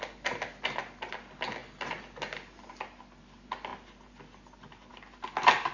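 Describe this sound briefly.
Irregular clicks, rattles and metal clinks of an 8 mm nut driver unscrewing screws from the plastic threads of a lawnmower's battery cover, with loose screws clinking on a steel tray.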